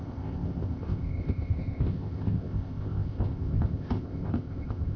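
Narrow-gauge (2 ft 6 in) passenger train running slowly, heard from a coach window: a steady low rumble of the wheels with irregular clicks and knocks over the rail joints. There is a brief thin high tone about a second in.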